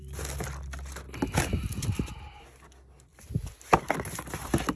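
Plastic bag and bubble wrap crinkling and rustling in a cardboard shipping box, followed by a few sharp knocks and clicks.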